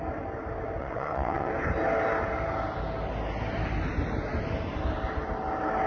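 Air ambulance helicopter flying away, a steady drone of rotor and engine with a faint hum running through it, fading near the end.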